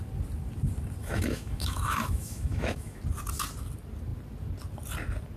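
Bites of soft, dry freezer frost crunching between the teeth, followed by chewing. There are several crisp crunches, bunched together in the middle and one more near the end.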